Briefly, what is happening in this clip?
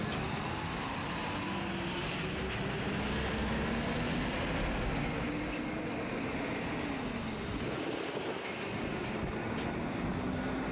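Heavy diesel engines of container-handling machines and a tractor-trailer hauling a shipping container, a continuous loud rumble.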